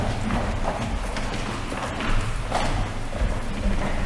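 Footsteps of several people walking on a tiled floor: irregular clicks of hard shoes and heels, a few steps a second.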